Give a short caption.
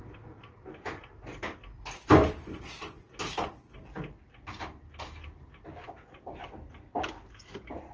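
1954 Soviet wooden mechanical chess clock ticking: a rapid, steady run of faint ticks.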